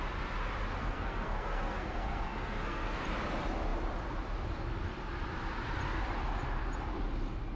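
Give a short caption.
Steady vehicle travel noise.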